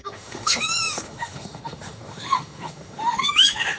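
Children's high-pitched squeals and shouts, a few short calls that rise and fall in pitch.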